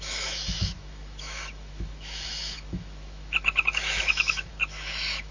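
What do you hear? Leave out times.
Barn owl owlets' begging calls.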